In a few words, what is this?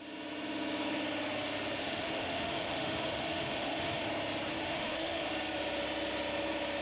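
air compressor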